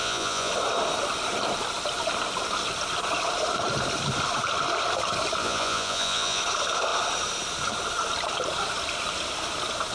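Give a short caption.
Scuba diver's breathing through a regulator, recorded underwater.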